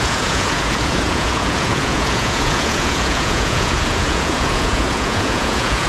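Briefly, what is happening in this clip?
Steady rushing of a fast, muddy river running high and pouring over boulders.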